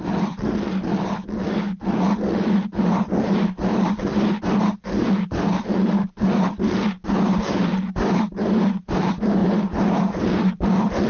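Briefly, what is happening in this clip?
Fast, rough scratching of natural fingernails on a foam microphone windscreen, heard right at the mic as a dense, growling rasp.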